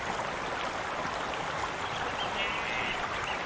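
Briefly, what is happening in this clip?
Steady running water, an even rushing wash.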